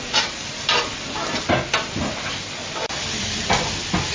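Sausages and onions sizzling steadily on a flat barbecue hotplate, with metal tongs clicking and scraping against the plate about half a dozen times as the food is turned, the loudest click about one and a half seconds in.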